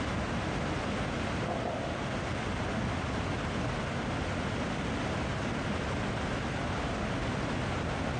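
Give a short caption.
Turbulent whitewater churning and foaming in a steady, loud rush.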